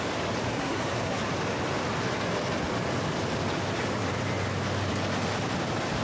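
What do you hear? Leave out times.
Steady wind and surf noise.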